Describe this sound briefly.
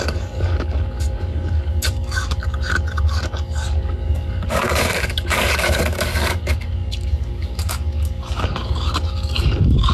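Thick freezer frost being scraped and crunched with fingernails, in three bouts of crisp crunchy scraping with two short low thumps between them. A steady low hum runs underneath.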